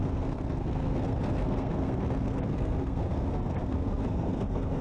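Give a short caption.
Ural sidecar motorcycle's flat-twin engine running under steady load at highway speed, its note creeping slowly higher as the outfit accelerates, under heavy wind noise on the microphone.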